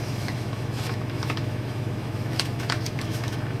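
A sheet of paper being folded and creased by hand, with a few faint crinkles and rustles, over a steady low background hum.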